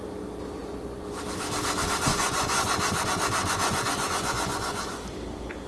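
Round aluminium cake pan shaken quickly back and forth on a wooden board, a rapid rubbing scrape lasting a few seconds, settling the cheesecake filling level.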